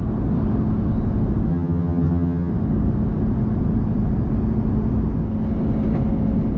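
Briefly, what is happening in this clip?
Steady cabin noise of an Airbus A330-200 in cruise flight: the even rumble of the engines and rushing air.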